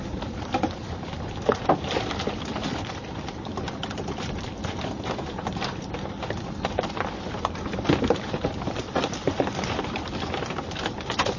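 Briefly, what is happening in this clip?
Freshly caught mackerel being swung aboard and flapping in the bottom of a small open fishing boat, making irregular knocks and patters against the hull and gear, over a steady bed of wind and sea noise.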